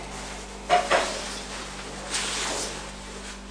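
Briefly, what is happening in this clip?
Clothing rustling as a jacket is pulled off and folded.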